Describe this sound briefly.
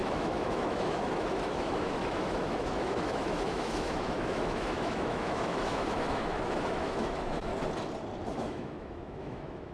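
Vintage New York subway train of St. Louis Car Co. R33 and R36 cars passing close by on an open-air track, wheels clacking over the rail joints.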